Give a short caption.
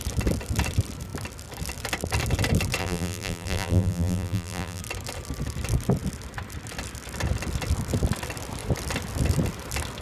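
Bicycle rolling along a paved path, its frame and rack rattling and clicking over bumps, with wind rumbling on the microphone.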